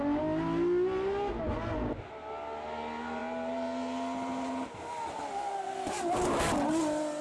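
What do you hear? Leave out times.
Race engine of a BMW S38-swapped Ford Escort Mk2, a de-stroked 3.3-litre naturally aspirated inline-six that revs to about 10,500 rpm.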